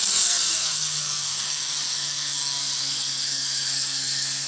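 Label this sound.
angle grinder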